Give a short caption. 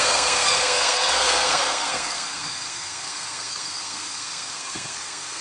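Power saws cutting wood sheet.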